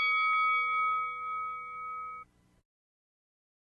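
A metal bell rings out after three quick strikes, several tones fading slowly together, then cuts off suddenly about two and a half seconds in.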